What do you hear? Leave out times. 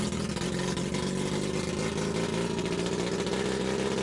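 Naturally aspirated Mazda 13B two-rotor rotary engine in a Suzuki Carry kei truck, run hard while the truck slides through a drift. The engine note holds fairly steady.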